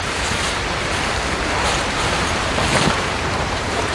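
Tent fabric rustling and flapping as the inner tent is pulled from its bag and shaken out, with one sharper flap about three seconds in. Underneath is a steady rushing background of wind and surf.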